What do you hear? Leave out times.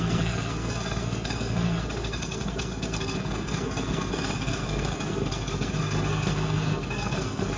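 Auto-rickshaw engine sound running steadily, swelling a few times, with a rapid chugging tick in its later part.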